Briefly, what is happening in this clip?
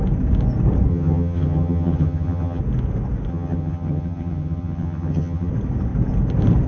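Steady low rumble of a car driving slowly through town streets: engine and tyre noise heard from inside the cabin.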